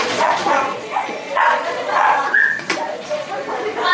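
Shih Tzu puppy giving a few short yips, the two loudest about one and a half and two seconds in, with people's voices.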